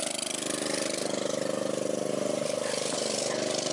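Riding lawn mower engine running steadily as the mower drives across the lawn.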